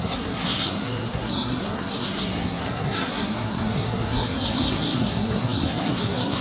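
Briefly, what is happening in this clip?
Outdoor background with birds chirping in short, scattered high calls.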